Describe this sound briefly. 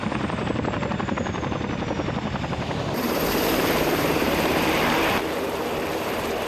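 Boeing CH-47 Chinook tandem-rotor helicopter running, its rotor blades beating in a fast, even pulse.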